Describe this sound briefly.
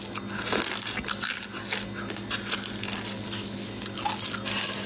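Close-up crunching and chewing as cooked shellfish shells are bitten through, in a rapid, irregular run of sharp cracks.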